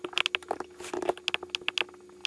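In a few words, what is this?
computer clicks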